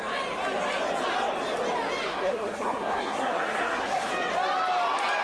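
Boxing crowd shouting and calling out, many voices overlapping at once, getting a little louder about four seconds in.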